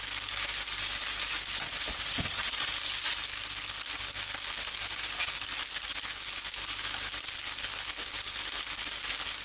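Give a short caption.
Beef burger patty sizzling in hot oil in a frying pan: a steady frying hiss with a few louder crackles and pops.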